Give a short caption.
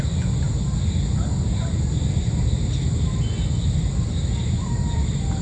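Ambient field sound: a steady high insect drone over a constant low rumble, with scattered faint bird chirps.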